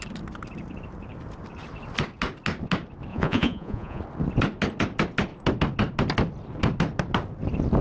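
A hammer beating on the steel frame rail of a Mack R-model truck, trying to knock off a half-inch steel plate bolted along the rail. The blows come fast and ring sharply, in several bunches of a few strikes each, beginning about one and a half seconds in.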